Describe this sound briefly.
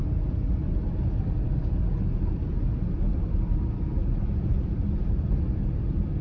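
Steady low rumble of a Boeing 787 Dreamliner heard from inside the economy cabin as it taxis at night, engines at low power with the wheels rolling.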